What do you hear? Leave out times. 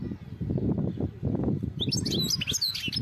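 European goldfinch singing: two bursts of fast, high twittering with a buzzy trill.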